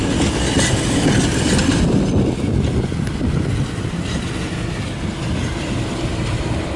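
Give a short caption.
Tram running past close by on snow-covered street tracks, over steady traffic noise.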